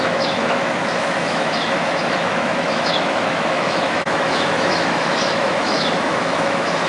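Vintage electric tram moving slowly, a steady hum and rumble, while small birds chirp in short, high, repeated calls. A brief click comes about three and a half seconds in.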